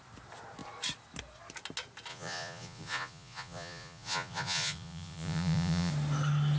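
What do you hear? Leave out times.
Irregular sharp clicks of a ratchet and socket as the bolts holding a Toyota automatic transmission filter are loosened.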